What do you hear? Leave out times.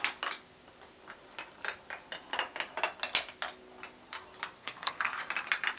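Balls rolling and clattering down a switchback track built of wooden KEVA planks: a rapid run of clicks and knocks on wood, with several louder clattering bursts.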